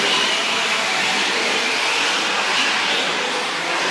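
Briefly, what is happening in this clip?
A pack of 1/10-scale electric 4WD short course RC trucks racing on dirt: motors whining up and down over and over as the trucks accelerate and brake, over a steady rushing noise.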